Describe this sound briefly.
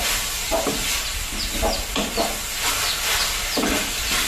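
Metal spoon stirring and scraping chopped greens in a steel pan on a gas stove, over a steady sizzle.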